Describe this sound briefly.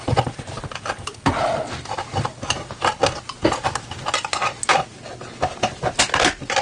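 Handheld hole punch biting into a tin can's steel lid around its rim, a fast, irregular run of sharp metal clicks with scraping of tin as the lid is cut open. The sound is sped up to double speed.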